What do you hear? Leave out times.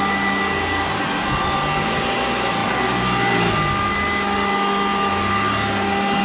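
Sanitaire upright vacuum cleaner running on carpet: a steady motor whine over rushing air, with an uneven low rumble as the vacuum is pushed over the carpet.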